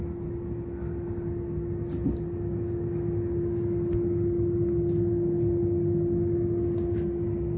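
Steady machine hum holding one constant mid-low tone over a low rumble, swelling slightly in the middle, like a fan or appliance motor running; a light click about two and a half seconds in.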